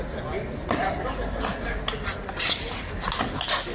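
Table tennis rally on an outdoor concrete table: sharp clicks of the ball off the bats and the table, the loudest about a second in with the serve, then several more hits later on.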